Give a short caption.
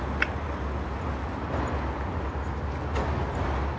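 City street traffic.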